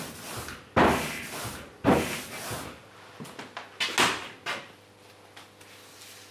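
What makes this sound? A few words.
sponge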